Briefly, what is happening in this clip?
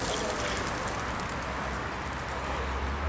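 Outdoor city ambience.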